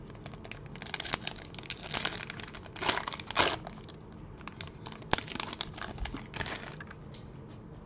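Foil trading-card pack crinkling and tearing as gloved hands rip it open and pull out the cards, in irregular rustles that are loudest about three seconds in.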